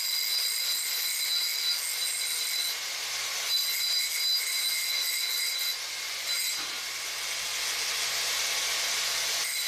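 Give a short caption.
Angle grinder spinning up with a rising whine.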